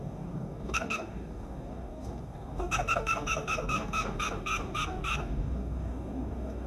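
Western gray squirrel giving alarm calls: a short double call about a second in, then a fast run of about a dozen calls, around five a second, lasting some two and a half seconds.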